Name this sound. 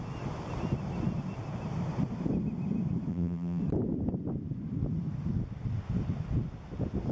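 surf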